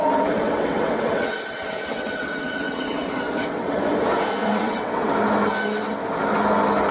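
Bandsaw running and cutting a piece of wood, coming in abruptly just after the start as a steady rasping whir with a faint whine over it.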